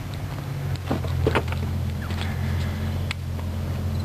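Steady low drone of an engine running, with a few faint clicks over it.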